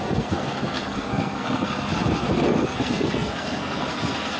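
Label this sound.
boat engine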